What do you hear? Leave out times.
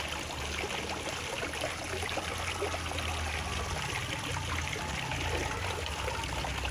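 Water trickling and splashing from a homemade PVC-pipe waterfall aerator, thin streams falling from the slot along the pipe into a fish pond.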